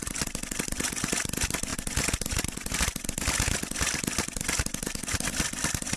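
Small model engine running on a test plate, a fast, dense crackle of firing pulses; it cuts off suddenly near the end.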